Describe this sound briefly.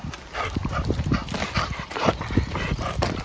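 Two dogs growling as they tug at a piece of timber held between their jaws while trotting together, with paws and footsteps crunching on gravel.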